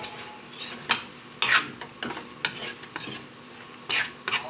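Metal spatula scraping and clinking against a metal wok as saucy chicken adobo is stirred, in irregular strokes, with a faint sizzle of the food frying underneath.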